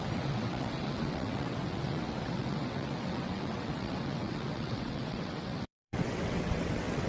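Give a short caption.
Steady rushing of water tumbling over rocks in a forest stream, with waterfall spray.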